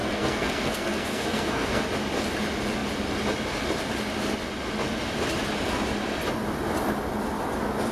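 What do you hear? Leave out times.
Union Pacific freight train of covered hopper cars rolling over a steel truss bridge: the wheels and cars make a loud, steady rumble, with a steady low hum underneath it.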